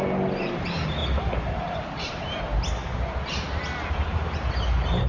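Wild birds calling: a series of short, sharp, high calls, each sweeping steeply down in pitch, repeated every half-second to a second, over a faint low rumble.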